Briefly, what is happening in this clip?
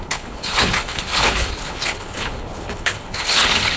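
Long metal pole jabbing and scraping at packed snow and ice on a roof edge: repeated sharp knocks and crunches as chunks break loose.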